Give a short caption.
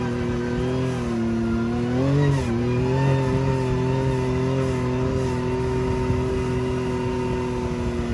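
Engine of a vehicle towing a snowmobile on a rope, running at a steady pitch.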